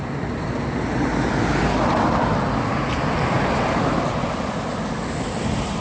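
Car passing close by on a tarmac road: tyre and engine noise swells to a peak about one and a half seconds in, then stays up as traffic carries on.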